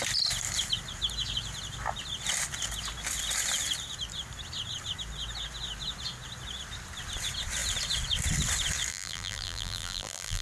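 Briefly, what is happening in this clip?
A brood of five-day-old Javanese village chicks (ayam kampung) peeping without a break in many short, quick falling notes. The mother hen gives a few low clucks, and some brief rustles and knocks come from birds scratching and moving about.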